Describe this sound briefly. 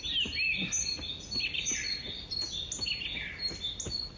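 A songbird singing two bursts of short phrases made of repeated falling chirps.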